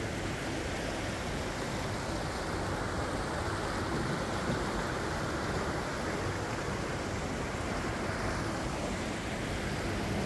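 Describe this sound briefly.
Shallow, fast stream rushing over rocks beneath a small footbridge: a steady rush of water.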